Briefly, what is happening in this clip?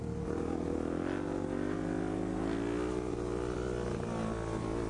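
Suzuki DRZ400SM supermoto's single-cylinder four-stroke engine running with a lumpy low-rev beat.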